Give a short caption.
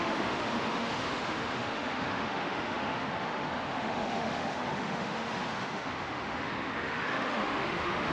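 Street traffic noise: car tyres hissing on a wet road, swelling and easing as vehicles pass.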